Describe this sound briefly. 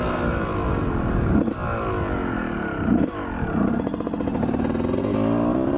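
Two-stroke dirt bike engine being ridden hard, revving up and down: the pitch climbs repeatedly under throttle and drops back at shifts or when backing off.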